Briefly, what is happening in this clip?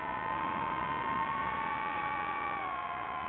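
DJI FPV drone's motors and propellers whining in flight, several tones together that shift in pitch with the throttle.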